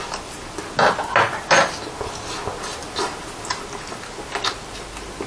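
Metal cutlery clinking against a ceramic plate: three sharp clicks between a half and one and a half seconds in, then a few faint ticks.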